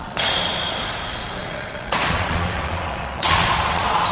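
Badminton rackets striking a shuttlecock in a rally, three sharp smacks about a second and a half apart, each ringing on in the echo of a large hall.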